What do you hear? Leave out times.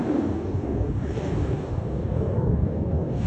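Wind buffeting the phone's microphone over waves washing around the camera.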